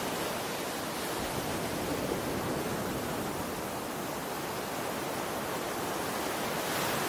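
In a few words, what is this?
noise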